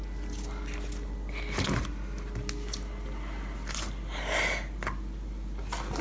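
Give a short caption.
Hands kneading and pressing slime into a clear plastic bowl.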